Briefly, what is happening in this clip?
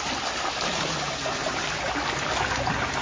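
Water running and trickling in a concrete fish tank, with water streaming off a landing net full of fish as it is lifted out.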